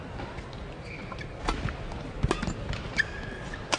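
Badminton rally: a run of sharp racket strikes on a shuttlecock, roughly one every second, with a brief squeak of court shoes on the floor.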